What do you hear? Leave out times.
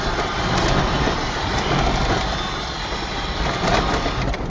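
Cabin noise of a Toyota Fortuner SUV driving on a rough dirt track: a steady engine hum and tyre noise on gravel, with sharp knocks and rattles as it goes over bumps.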